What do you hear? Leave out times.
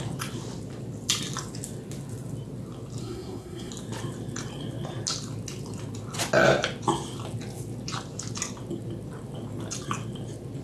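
Close-up mouth sounds of a person eating chicken wings: scattered wet clicks and smacks of chewing and biting.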